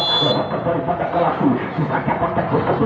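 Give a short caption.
Crowd chatter and voices around a volleyball court.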